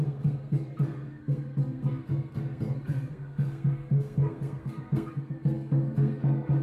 Guanghua Rd., Luzhou, New Taipei City - Traditional temple Festival
Traditional temple Festival, Binaural recordings, Sony PCM D50 + Soundman OKM II
Luzhou District, New Taipei City, Taiwan